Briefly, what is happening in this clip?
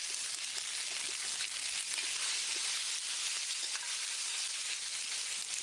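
Chopped tomatoes sizzling in hot oil and fried spice paste in a metal kadai as they are stirred, a steady frying hiss.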